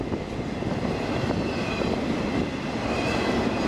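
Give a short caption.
Freight flatcars carrying wind turbine blades rolling past at close range: a steady rumble of steel wheels on rail, with clacking over the rail joints and faint high wheel squeals now and then.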